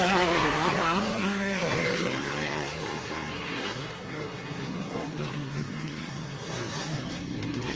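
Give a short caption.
Motocross dirt bikes racing past on a dirt track, their engines revving up and down.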